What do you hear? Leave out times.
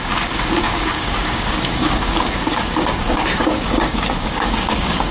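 Liquid nitrogen boiling off as it is poured into a steel pot of ice cream mix, a steady hissing bubbling. Throughout, the stirring spoon makes irregular clicks and knocks against the pot.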